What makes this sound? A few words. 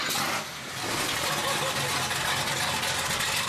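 truck engine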